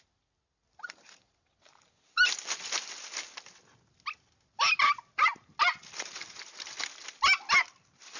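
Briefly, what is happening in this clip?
Podenco puppy barking in short, high-pitched yaps that come in quick groups.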